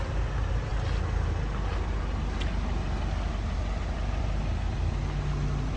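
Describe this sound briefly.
2008 Buick Lucerne's 4.6-litre Northstar V8 idling steadily, its low rumble swelling and fading as it is heard from around the car.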